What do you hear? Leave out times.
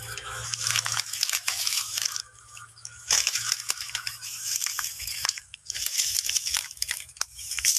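Dry grass and dead banana leaves rustling and crackling as people push through the brush on foot, with irregular crunches.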